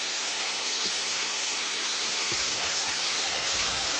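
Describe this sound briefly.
Waterfall running.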